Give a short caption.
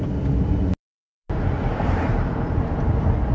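Car running, heard from inside the cabin: a steady low rumble of engine and road noise.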